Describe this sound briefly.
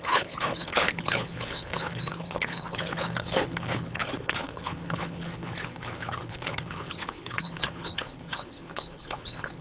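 A pig crunching and chewing hard, dry rusk (Zwieback): a dense, irregular run of sharp crunches that goes on throughout.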